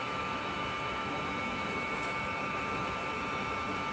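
Large 200 HP electric pump running steadily: an even motor hum and rumble with several steady whining tones over it.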